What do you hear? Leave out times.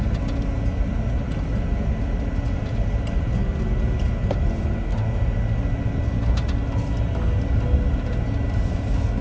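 Steady low rumble of a vehicle driving slowly on a dirt road, heard from inside the cab: engine and tyres on dirt and gravel.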